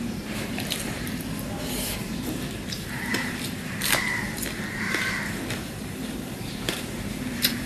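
Close-up eating sounds: fingers squishing and mixing rice on a plate, and chewing with sharp wet mouth clicks. A faint steady hum runs under it, and three short higher-pitched sounds come about three to five seconds in.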